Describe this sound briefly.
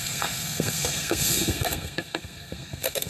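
A chisel cutting into the wooden frame at a corner of the tail-light opening to square it out.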